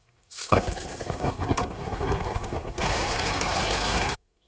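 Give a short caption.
A string of workshop metalworking sounds cut one after another. Mostly loud, steady hissing and rushing, the brightest stretch from a torch cutting through thick steel amid a shower of sparks.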